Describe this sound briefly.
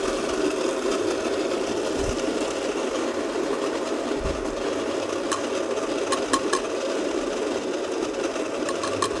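Baratza Encore conical-burr coffee grinder running steadily, grinding 22 g of coffee at setting 18, a medium-coarse grind.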